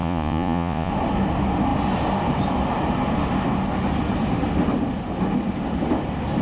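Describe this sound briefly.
Interior running sound of a JR Central 315 series electric train travelling at speed: a steady rumble of wheels on rail, with a few brief knocks.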